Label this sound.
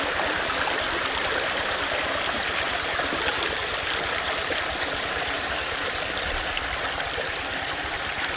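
stream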